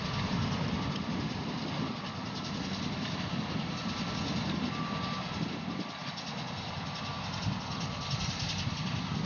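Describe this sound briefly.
New Holland T7.210 tractor running while a Massey Ferguson 186 small square baler works behind it: a steady mechanical din.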